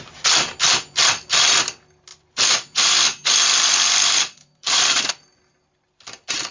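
Cordless impact driver hammering on a nut on a McCulloch 110 chainsaw in a string of short trigger pulls and a few longer runs of up to a second.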